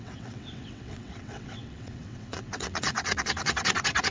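Mora Bushcraft knife scraping a fatwood stick to raise tinder shavings: a fast, even run of short scratchy strokes, about ten a second, starting about two and a half seconds in.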